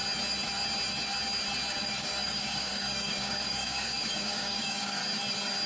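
Stand mixer's motor running steadily with an even hum while its dough hook kneads a sticky bread dough in a steel bowl.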